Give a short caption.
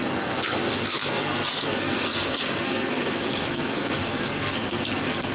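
Freezer frost being bitten and chewed close to the microphone.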